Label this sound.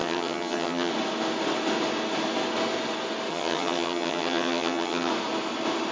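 welding machine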